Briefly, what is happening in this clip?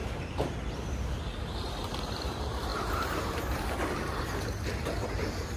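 Electric motors of RC rally cars whining as they speed up and slow down around a dirt track, with tyre noise and a couple of sharp knocks.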